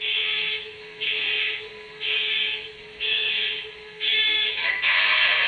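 The MTH HO scale Penn Central heritage diesel's onboard DCC sound system playing its startup sequence: a steady hum with an alarm beeping about once a second, five times, then the diesel engine sound starting up and running, louder, from near the end.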